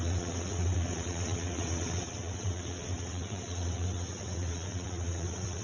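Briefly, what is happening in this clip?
Compressed air hissing through an automotive paint spray gun as base coat is sprayed.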